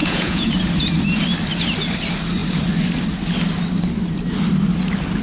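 Birds chirping over a steady low hum, with faint scattered splashes of roach leaping at the lake surface.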